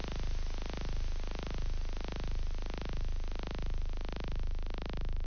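Film sound-design drone: a low steady hum under a hissing swell that rises and falls a little more than once a second, like a slow throb, with a faint steady high whine above it.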